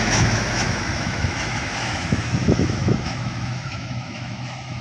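Loaded sugarcane truck's diesel engine pulling under load as the truck passes close by, then fading steadily as it moves away.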